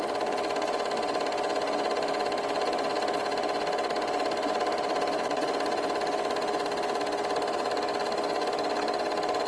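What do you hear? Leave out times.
Steady whir of an 8mm film projector running, an even mechanical hum with a few fixed tones that never changes.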